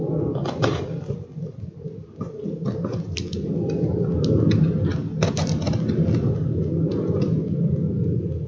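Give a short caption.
Snap-off utility knife cutting through packing tape and cardboard on a parcel: a long, scraping cut broken by a few sharp knocks.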